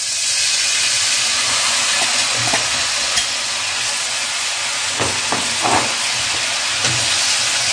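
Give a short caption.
Greens sizzling in hot oil in a metal wok while being stir-fried.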